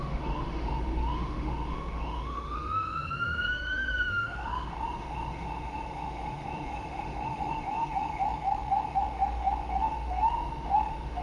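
A siren sounding, first in slow rising sweeps and one long rising-and-falling wail, then switching about four and a half seconds in to a fast yelp of short repeated rising sweeps.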